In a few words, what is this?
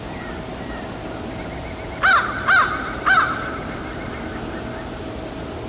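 crow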